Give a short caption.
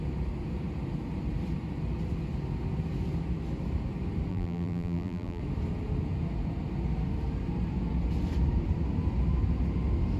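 Cabin noise of an Airbus A320-214 taxiing on its CFM56 engines: a steady low rumble with a faint whine.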